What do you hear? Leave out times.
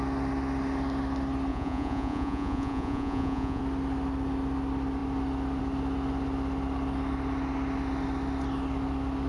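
Diesel switcher locomotive's engine running steadily: a loud, even drone with a low rumble and a constant hum that holds its pitch throughout.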